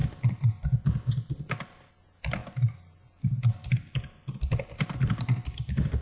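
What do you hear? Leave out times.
Typing on a computer keyboard in quick runs of keystrokes, broken by short pauses.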